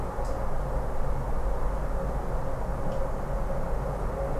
Utena, Lithuania, abandoned building
abandoned soviet military base, buildings with no windows...listening to the distant hum of a city